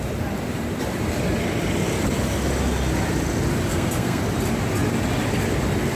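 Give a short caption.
Steady low rumble of road traffic mixed with a running belt conveyor.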